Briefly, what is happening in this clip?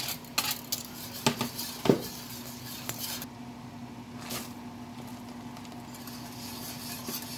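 Wire whisk clinking and scraping against the sides of a stainless-steel soup pot in two spells of quick strokes.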